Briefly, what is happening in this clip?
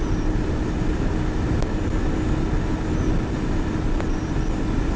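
Motorcycle cruising steadily at highway speed: heavy wind rush on the microphone over a steady engine drone.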